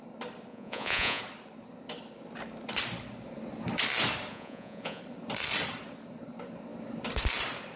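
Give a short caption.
Eastwood MIG welder arc crackling in a series of short tack welds on thin sheet steel.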